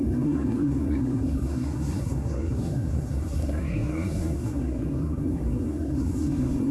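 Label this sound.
ambient rumble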